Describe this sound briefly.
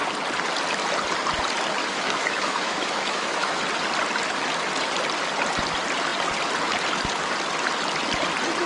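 Shallow mountain stream running over stones in a small riffle: a steady, even rush of water.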